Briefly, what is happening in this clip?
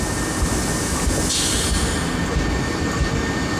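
A train passing close by and moving away.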